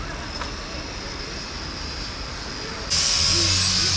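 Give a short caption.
City street ambience: steady noise of traffic on a nearby road.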